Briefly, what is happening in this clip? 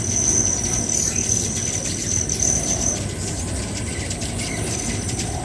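Dozens of hummingbirds swarming feeders.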